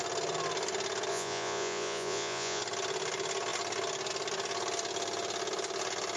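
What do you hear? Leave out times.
A steel roller coaster's chain lift hauling the train up the lift hill: a steady mechanical running with a constant hum that holds at one level throughout.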